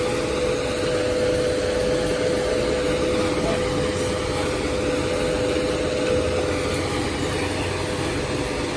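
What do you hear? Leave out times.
A steady mechanical hum with a constant mid-pitched tone over an even background noise.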